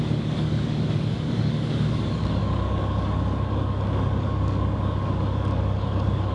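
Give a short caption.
Light aircraft's piston engine and propeller droning steadily, heard from inside the cabin.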